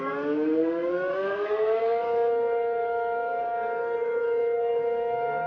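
Outdoor warning siren winding up, its pitch rising for about two seconds before it settles into a steady, sustained wail. In a tornado video this is a tornado warning siren sounding the alarm.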